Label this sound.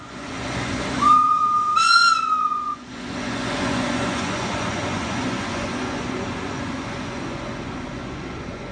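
train horn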